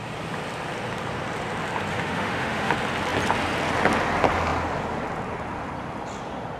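Outdoor rushing noise, wind or passing traffic, that swells and then eases off, with a few sharp clicks around the middle. No siren tone is heard.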